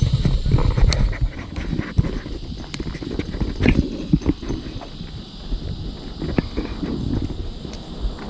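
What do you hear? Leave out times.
Footsteps and knocks close to a body-worn camera while walking a dog on a leash along a sidewalk, uneven and continuous, with a few sharper clicks, over a steady high-pitched background hiss.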